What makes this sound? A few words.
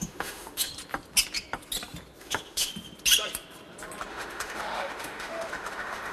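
table tennis rally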